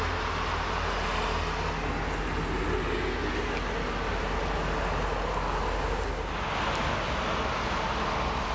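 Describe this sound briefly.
1987 Mercedes-Benz 560SL's 5.6-litre V8 idling steadily, a low even rumble heard from beside the car.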